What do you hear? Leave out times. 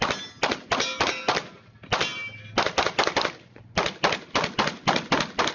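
Handgun fired rapidly in quick strings of two to four shots with short pauses between groups.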